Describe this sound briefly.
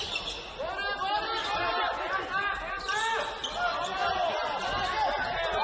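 Basketball game play on a hardwood court: the ball bouncing as it is dribbled.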